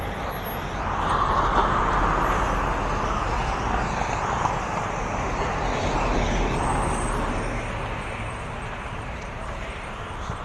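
Street traffic: a passing vehicle swells and fades over several seconds, and a short car horn toot sounds near the end.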